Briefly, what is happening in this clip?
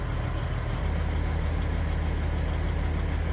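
Steady low rumble of an idling semi-truck diesel engine while diesel is pumped through the nozzle into the tank.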